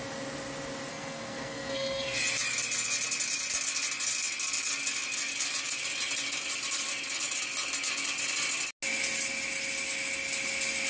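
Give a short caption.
Hankook CNC lathe cutting a large steel roll spindle.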